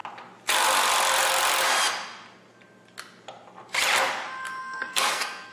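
DeWalt cordless drill/driver spinning out the fender bolts at the front of the rocker panel: one run of about a second and a half starting about half a second in, then two shorter bursts that trail off as the motor spins down, with small clicks of handling between.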